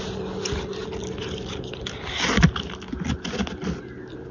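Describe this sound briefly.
Soft scuffling, rustling and small crunchy clicks as a Sphynx cat plays with a ribbon on a fleece blanket.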